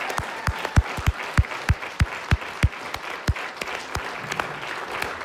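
Audience applauding. One person's claps, close by, stand out at about three a second and thin out after about three and a half seconds.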